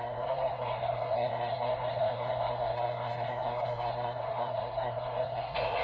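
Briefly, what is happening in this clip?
Steady running noise of an HO-scale model train on the layout: a constant mechanical whir over a low hum.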